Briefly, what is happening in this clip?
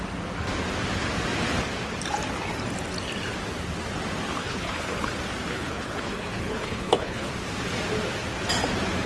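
Cola poured from a can over ice in a glass, fizzing with a steady crackling hiss, with a faint tick or clink now and then.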